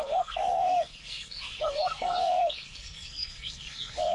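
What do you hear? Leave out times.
Spotted dove cooing over and over in short phrases of two or three coos.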